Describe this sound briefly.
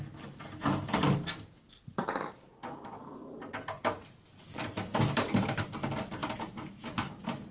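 A Phillips screwdriver and gloved hands working on the rear system fan inside a metal desktop PC case: irregular clicks, taps and knocks as the fan's screws are backed out and the fan is handled.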